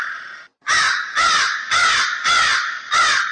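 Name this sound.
crow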